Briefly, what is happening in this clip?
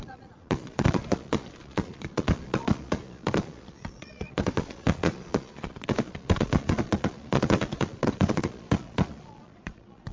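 Fireworks display: aerial shells going off in a rapid, near-continuous run of bangs.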